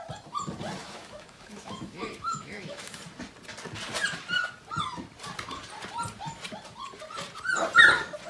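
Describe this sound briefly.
A litter of five-week-old Portuguese Water Dog puppies yipping, whining and giving small barks as they play, with clicks of claws on a hard plastic toy.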